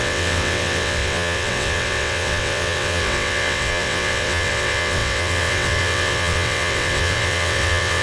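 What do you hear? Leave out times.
A few clicks as a gold bangle is fitted onto the mandrel of a small bench lathe.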